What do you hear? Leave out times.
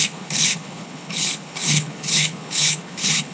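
Hand rubbing a steel part of an old spring balance with an abrasive.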